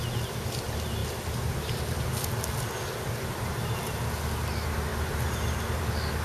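An insect buzzing in a low, steady drone, with a few faint high chirps about half a second in.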